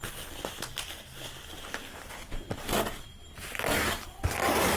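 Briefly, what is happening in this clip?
Small scissors snipping through plastic bubble wrap on a cardboard box: a quick run of sharp snips and clicks.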